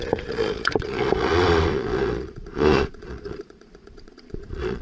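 Muffled sound picked up by a camera underwater in a weedy pond: a few sharp clicks and knocks in the first second and a half over a dull wash of water, which dies away after about three seconds into faint ticking.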